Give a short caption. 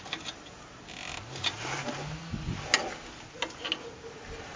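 Screwdriver tip clicking and scraping against the steel control-arm bracket and the stiff foam lower control arm bumper as the bumper is pried in behind its locking tangs, in irregular sharp taps.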